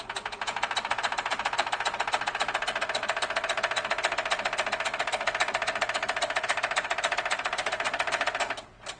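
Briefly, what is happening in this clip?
Brother SC625 sewing machine stitching in a fast, even rattle, its bobbin hopping around in the drop-in bobbin case.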